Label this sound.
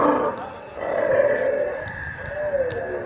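dinosaur roar recording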